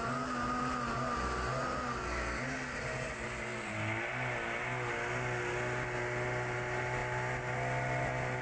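Portable engine-driven fire pump running steadily, its engine note shifting in pitch about three and a half seconds in and again near the end.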